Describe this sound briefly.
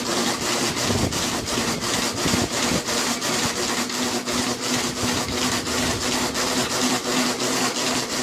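Dog treadmill running under a sprinting dog.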